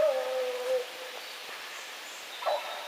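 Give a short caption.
A pack of beagles giving tongue on a hare's line, heard faintly: about four drawn-out bays.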